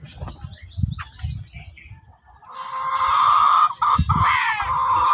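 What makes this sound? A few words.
crow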